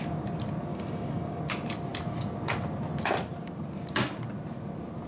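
Scattered clicks and knocks of a Lonex L4 (M4A1) airsoft electric gun's plastic and metal parts being handled during disassembly, about seven at uneven intervals, the loudest a little past three and four seconds in.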